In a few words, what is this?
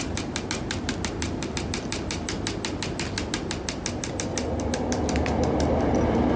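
grinder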